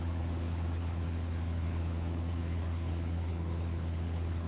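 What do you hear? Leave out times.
Super Decathlon's four-cylinder Lycoming engine and propeller droning steadily at constant power, heard from inside the cockpit.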